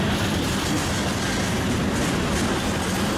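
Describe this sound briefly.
Freight train of tank cars rolling past at close range: a steady loud rumble of steel wheels on the rails with clickety-clack and irregular short, sharp high-pitched clicks and squeaks.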